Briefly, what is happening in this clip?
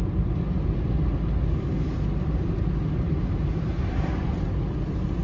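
Steady low rumble of road and engine noise heard inside a moving car's cabin.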